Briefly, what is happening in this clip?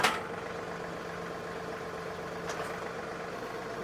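Compact tractor engine running steadily at a low, even speed.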